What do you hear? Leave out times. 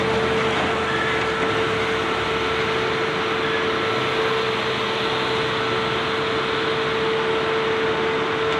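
Heavy demolition machinery running steadily, with the high-reach excavator among it: a constant whine held at one pitch over an even rushing machine noise, with no distinct crashes.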